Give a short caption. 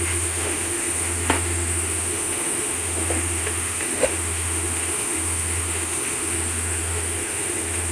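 Tomato-and-ginger masala sizzling in hot oil in a kadai: a steady hiss with small pops and crackles now and then, over a low hum.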